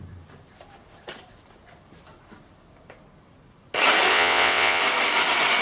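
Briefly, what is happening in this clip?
A couple of squirts from a trigger spray bottle.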